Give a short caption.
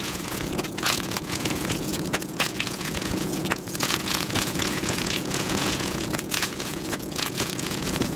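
Blocks of gym chalk being crushed and crumbled in the hands: a dense crunching made of many small, sharp cracks as the chalk breaks into chunks and powder.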